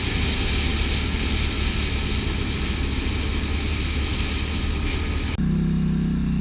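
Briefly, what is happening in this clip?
Quad bike (ATV) engine running while riding, with rushing noise on top.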